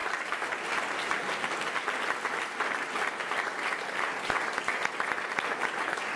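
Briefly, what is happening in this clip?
A seated crowd applauding: steady, sustained clapping from many hands, with a few voices mixed in.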